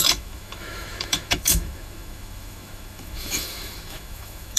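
Sharp metal clinks and taps of steel bearing-puller parts being fitted together: the crossbar, long bolts and threaded spindle knocking against each other and the carrier. A few quick clicks at the start, the loudest clink about one and a half seconds in, and another cluster near the end.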